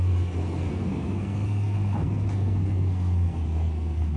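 Heavy diesel engine running with a loud, deep, steady drone.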